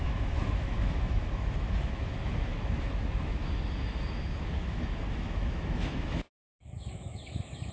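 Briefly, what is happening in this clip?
Indian Railways WDM3A diesel-electric locomotive (ALCO 16-cylinder 251 engine) running light past at close range.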